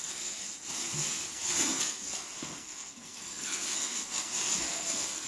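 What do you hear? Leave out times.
Water pouring in a thin stream from a jug into a bowl, mixed with the crinkling of a thin plastic bag being handled, in uneven swells.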